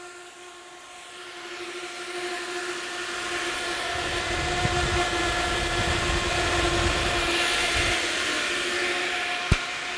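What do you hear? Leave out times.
Four large axial fans running with a steady hum and blade tones.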